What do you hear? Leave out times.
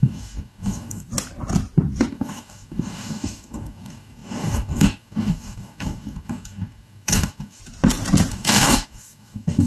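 A parcel being torn open and its packaging rustled by hand: irregular rips and crackles.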